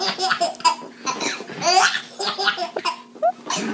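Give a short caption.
Babies belly-laughing hysterically, one burst of laughter after another.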